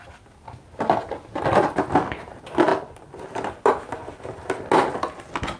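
Rummaging through art supplies: irregular rustling and crinkling with a few sharp clicks, the loudest click about four and a half seconds in.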